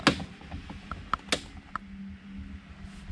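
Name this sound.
handling noise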